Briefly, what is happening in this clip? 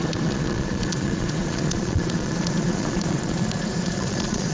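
Small open wood fire of twigs and pine cones crackling, with scattered sharp pops over a steady low rush.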